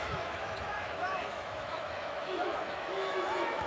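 Basketball arena ambience during live play: a steady crowd murmur with the ball being dribbled on the hardwood court.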